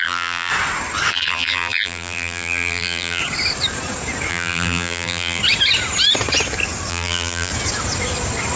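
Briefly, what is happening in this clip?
Golden-shouldered parrots giving short chirping calls in quick clusters.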